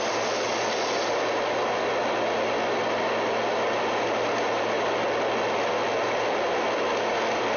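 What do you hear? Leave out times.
AC TIG welding arc on aluminum, with the high frequency left on continuously: a loud, steady hiss with a low hum underneath.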